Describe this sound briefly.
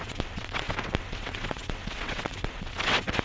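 Surface noise of a Pathé needle-cut shellac 78 rpm record playing in its groove with no recording yet sounding: dense crackle and scattered clicks over a steady low hum.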